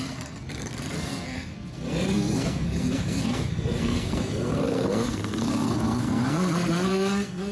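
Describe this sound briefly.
Yamaha YZ85 85cc two-stroke dirt bike engine being ridden, revving up and dropping back several times in quick succession as the throttle is worked.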